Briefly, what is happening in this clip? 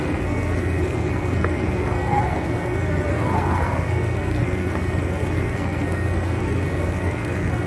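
Pot of potato and beef soup at a rolling boil, bubbling steadily over a constant low hum.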